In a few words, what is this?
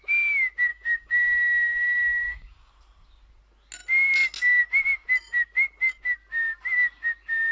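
whistling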